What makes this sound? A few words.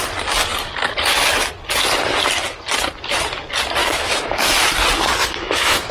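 footsteps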